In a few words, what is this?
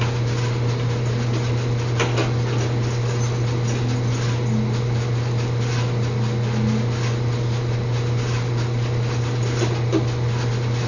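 air gun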